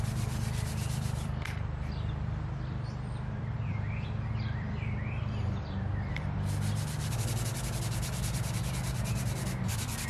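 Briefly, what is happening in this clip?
Small wooden model waka hull being sanded by hand.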